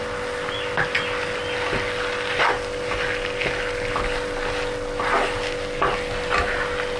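A spatula stirring sticky cooked sago pearls and sugar in a nonstick pan, with several sharp scrapes and knocks of the spatula against the pan. A steady hum runs underneath.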